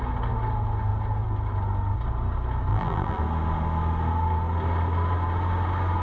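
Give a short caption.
Arctic Cat Wildcat side-by-side UTV's engine running under way on a dirt trail, heard from inside the open cab.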